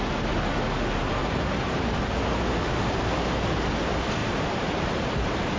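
Monsoon waterfall and stream, its water rushing in a loud, steady noise.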